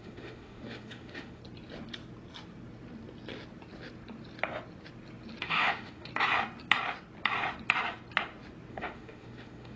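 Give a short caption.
Close-miked chewing and wet mouth clicks of someone eating rice and sausage from a spoon, over a low steady hum.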